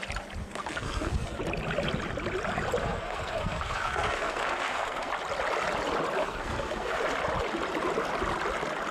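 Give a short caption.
Flowing river water, a steady rushing and gurgling, with low rumbles coming and going underneath.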